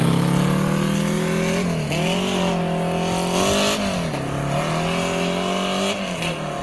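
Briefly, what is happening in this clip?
Homemade buggy's 1000cc Honda Gold Wing four-cylinder engine running and revving up and down repeatedly as it is driven.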